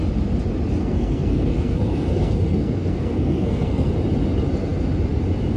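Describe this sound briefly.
SCT intermodal freight train passing, its box wagons rolling by with a steady rumble and some wheel squeal.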